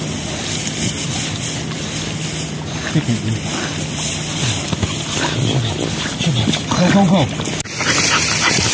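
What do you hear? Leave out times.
Australian Cattle Dog swimming with a toy in its mouth.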